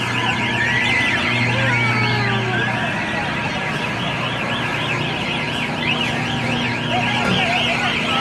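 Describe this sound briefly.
Busy amusement-park din around a turning children's airplane ride: a steady low hum that drops out now and then, children's voices rising and falling, and a fast high warbling throughout.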